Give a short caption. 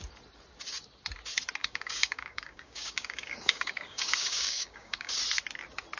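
Dry leaves and mesh fabric rustling in many short, irregular bursts as hands tuck leaves into the elastic loops of a ghillie suit.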